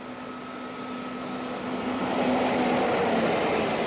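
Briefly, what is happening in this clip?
EF64 electric locomotive hauling a freight train of container and tank-container wagons past at speed. A rumble grows as it approaches, with a steady tone as the locomotive draws near.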